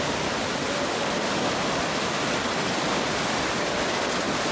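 Surf breaking and washing through the shallows, a steady even hiss of moving water.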